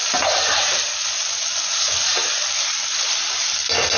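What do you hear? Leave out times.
Green peppers sizzling in oil in an aluminium pot while a metal spoon stirs and scrapes against the pot.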